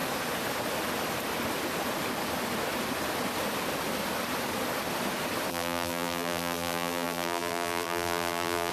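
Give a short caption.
Stream water rushing steadily.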